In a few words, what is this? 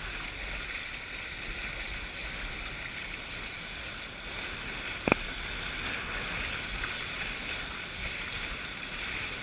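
sailboat hull water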